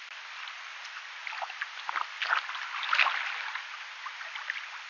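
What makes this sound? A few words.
water splash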